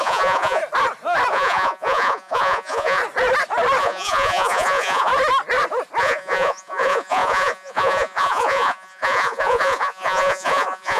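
A pack of hunting hounds barking and yelping at once, many overlapping calls without a break, as they bay at and worry a wild boar that has been shot.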